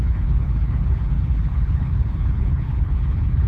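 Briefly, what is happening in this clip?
Norfolk Southern diesel locomotive engine running close by, a deep steady rumble.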